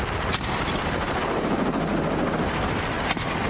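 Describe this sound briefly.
Helicopter rotor and turbine noise, steady and loud, heard from the open door of the cabin with wind buffeting the microphone.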